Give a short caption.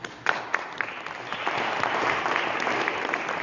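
Audience applauding in a church.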